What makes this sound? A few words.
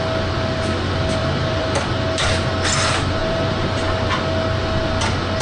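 cordless drill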